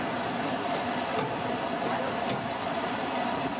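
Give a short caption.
Potato fries deep-frying in a kadai of hot oil: a steady sizzle with a steady hum underneath.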